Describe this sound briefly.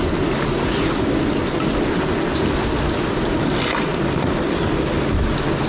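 Steady rain falling.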